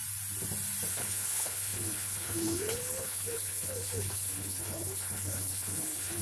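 Steel spoon stirring grated carrots frying in an aluminium kadai, with light scrapes and clicks, most of them in the first two seconds. A steady hiss and low hum run underneath.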